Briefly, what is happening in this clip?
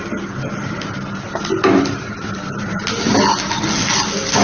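Wooden spatula stirring and scraping rice as it fries in a nonstick pan.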